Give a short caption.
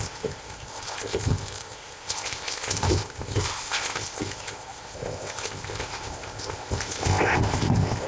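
Choppy water lapping and slapping against a kayak's hull in irregular splashes, with wind on the microphone.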